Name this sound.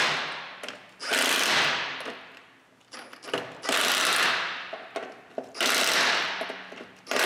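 impact wrench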